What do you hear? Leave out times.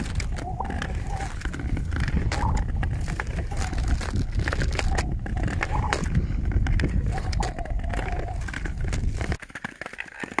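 Ice skates gliding and scraping over thin lake ice, with many sharp clicks and crackles from the ice.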